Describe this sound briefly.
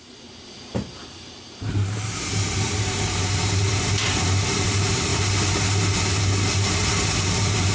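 Gas furnace ribbon burners lighting off: a click.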